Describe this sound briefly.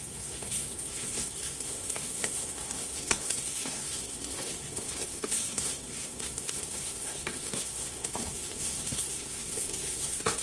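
Garlic fried rice sizzling in a nonstick wok as a wooden spatula stirs and tosses it, with many small taps and scrapes over the steady frying hiss.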